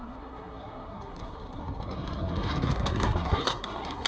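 Mountain bike rolling fast down a dirt jump trail: a steady rushing rumble of tyres on loose dirt and air over the camera, growing louder about halfway through, with several sharp clicks and rattles from the bike over bumps.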